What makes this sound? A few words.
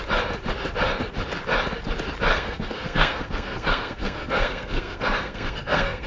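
footsteps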